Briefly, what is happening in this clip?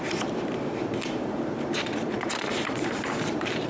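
Paper pages of a large picture book being handled and turned: a few small taps and crinkles.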